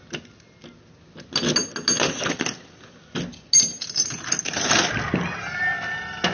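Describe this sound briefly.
Keys jangling and a door's lock and knob rattling and clicking as it is unlocked and opened.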